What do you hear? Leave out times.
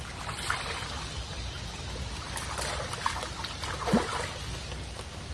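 Steady rain falling on the river surface.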